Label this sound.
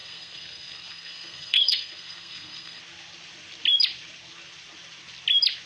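songbird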